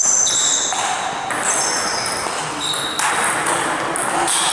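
Table tennis rally in a gym hall: the ball is hit back and forth, with high-pitched squeaks that start and stop every second or so.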